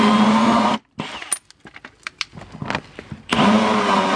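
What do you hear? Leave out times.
Cordless drill spinning a hole saw in reverse to cut a 1.5-inch hole through vinyl siding. It runs in several stretches, the motor whine rising and falling.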